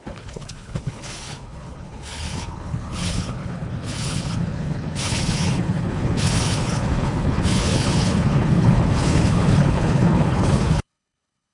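Cabin noise inside a Tesla Model S Plaid on a full-throttle quarter-mile drag run: road and wind roar start suddenly and build steadily as the car accelerates to about 150 mph. A faint rising electric-motor whine comes at the start, and pulses of hiss about once a second. It cuts off suddenly near the end.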